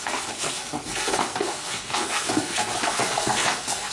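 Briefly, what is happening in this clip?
Gloved hand mixing a wet paste of curry paste, sugar, fish sauce and water in a plastic tub: an irregular run of soft wet squishes and rubs of the glove against the tub.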